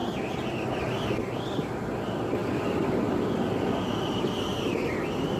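Motorodillo (motorized rail cart) running along the rails: a steady rumble with many quick knocks and clicks from the wheels on the track, and a high whine that wavers up and down in pitch.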